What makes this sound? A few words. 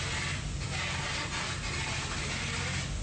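diesel engine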